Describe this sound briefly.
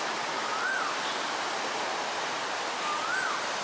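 Steady rushing outdoor background noise.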